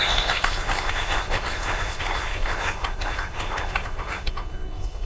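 Audience applauding: a dense patter of many handclaps that thins out and stops about four and a half seconds in.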